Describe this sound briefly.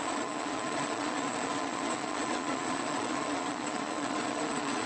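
Industrial machinery of a waste gasification plant running steadily: a loud continuous mechanical drone with a steady hum.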